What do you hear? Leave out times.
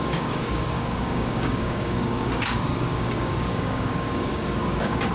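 Light scrapes and clicks of a small metal plate working wet plaster around a clay model, over a steady workshop hum.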